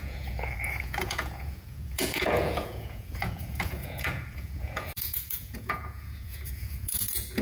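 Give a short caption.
Irregular metallic clicks and taps from a hand wrench or ratchet working the mounting bolts of a backhoe's diesel fuel injection pump, with tools knocking against the pump housing.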